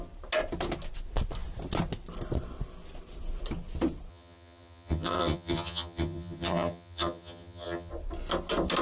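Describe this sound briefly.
Steel open-ended spanners clicking and clinking against the nuts and bolts of a narrowboat's flanged propeller-shaft coupling as they are checked for tightness: irregular sharp metal clicks, with a few short pauses.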